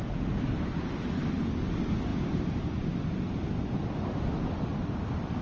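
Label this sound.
ocean waves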